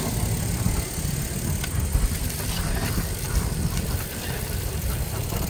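Wind rushing over a phone microphone while riding a cargo e-bike: a low, uneven rumble, with a few faint clicks.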